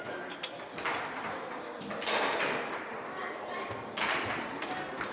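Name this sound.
table football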